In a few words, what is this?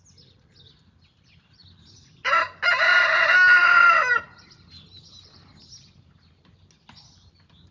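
rooster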